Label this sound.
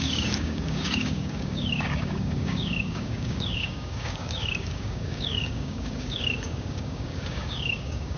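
bird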